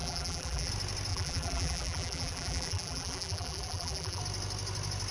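1964 David Brown tractor engine running steadily at a constant speed, pulling a harrow across the ground.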